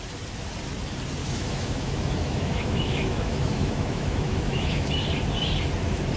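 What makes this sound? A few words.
nature ambience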